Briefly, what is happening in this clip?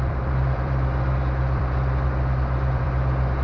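Ursus C-385 tractor's four-cylinder diesel engine running steadily as the tractor drives along, heard loud from inside the cab.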